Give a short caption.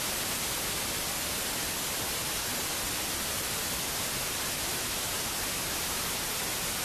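Loud, steady static hiss like white noise, brightest in the treble, with no change from start to finish and no other sound over it.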